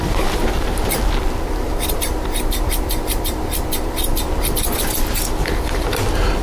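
Grooming shears snipping a Bichon Frise's coat: a run of crisp snips, about four or five a second, through the middle, with a few single snips before it. Near the end comes a brief rush of noise, over a steady low hum.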